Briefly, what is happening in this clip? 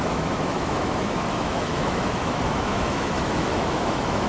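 Triumph Trident 660's inline three-cylinder engine pulling hard under heavy wind rush on the rider's helmet microphone during a fast run, with faint rising engine pitch.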